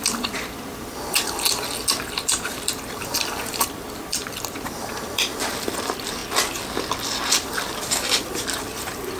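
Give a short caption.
Close-miked biting and chewing of sauce-coated corn kernels off the cob: scattered sharp snaps of kernels bursting between the teeth, with wet mouth sounds.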